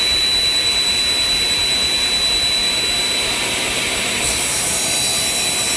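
Table saw starting up: the motor and blade spin up with a rising whine over about half a second, then run steadily at full speed. The tone shifts slightly about four seconds in.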